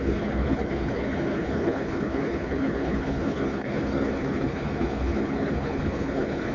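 A steady mechanical drone with a low hum, unchanging, as of a small machine running.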